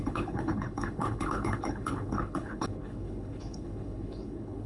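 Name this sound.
glass clinking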